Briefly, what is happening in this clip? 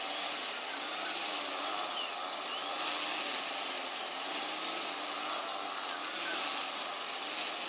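Backpack brush cutter's engine running steadily.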